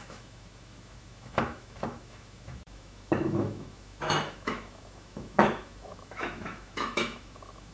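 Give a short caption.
A large kitchen knife chopping nuts on a wooden cutting board.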